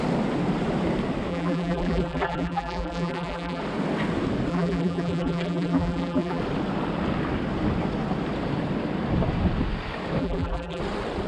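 Sea waves washing and splashing against the concrete tetrapods of a breakwater, with wind buffeting the microphone in a steady rushing noise.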